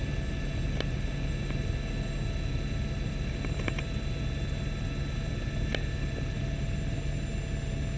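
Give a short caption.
Helicopter in cruise flight heard from inside the cabin.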